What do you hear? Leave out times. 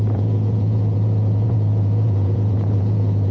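Benelli TRK 502 X's parallel-twin engine running while riding.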